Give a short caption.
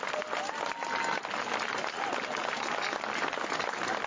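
Audience clapping steadily after a taiko drum performance, mixed with scattered shouts and cheering voices.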